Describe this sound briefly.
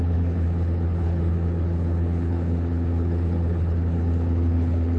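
De Havilland Canada DHC-6-300 Twin Otter's turboprop engines and propellers running steadily in flight, heard inside the cabin: a loud, low propeller hum over a rushing noise.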